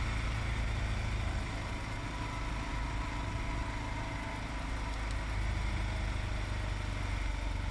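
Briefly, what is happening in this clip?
Yamaha MT-03's 660cc single-cylinder engine running on the move, its note slowly rising and falling.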